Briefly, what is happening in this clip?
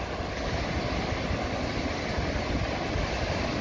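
Small Gulf waves breaking and washing up the sand in a steady, uneven hiss, with wind rumbling on the microphone.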